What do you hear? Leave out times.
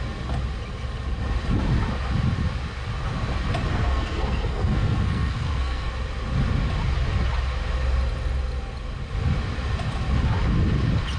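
Boat engine running with a steady low rumble and a faint constant whine.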